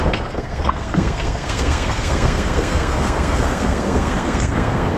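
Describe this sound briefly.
Heavy wind buffeting the microphone of a camera on a moving safari jeep, over the low rumble of the engine and tyres on a dirt track, with a few faint knocks.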